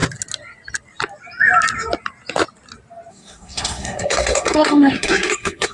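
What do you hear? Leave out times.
Kinesiology tape crackling in scattered sharp clicks as it is peeled and pressed onto an arm.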